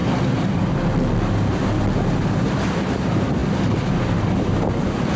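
Wind buffeting the microphone on a fast-moving rescue boat, over rushing waves and spray from the hulls in rough sea, with a low engine drone underneath.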